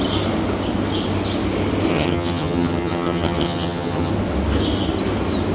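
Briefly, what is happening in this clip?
Sparrows chirping faintly: short chirps.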